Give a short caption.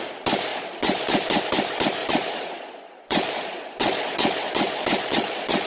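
Rifle gunshots.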